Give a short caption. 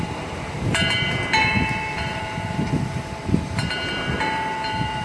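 Wind chimes ringing irregularly in gusty wind, about seven clusters of clear overlapping tones that hang and fade, over a low rumble of wind on the microphone.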